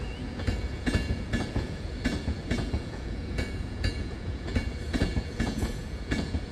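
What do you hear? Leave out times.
Train wheels running over rail joints and points.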